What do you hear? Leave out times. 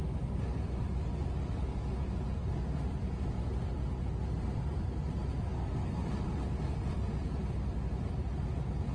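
Steady low road rumble of a vehicle cruising at highway speed, heard from inside the cab.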